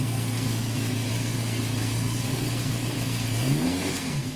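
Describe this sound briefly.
Kawasaki Z1100R's air-cooled inline-four engine idling, still warm from a ride.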